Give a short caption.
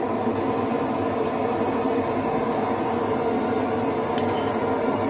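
A loud, steady drone that holds even throughout.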